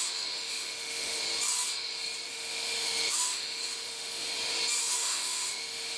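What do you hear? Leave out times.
AMF radial arm saw running with its dust collection drawing air.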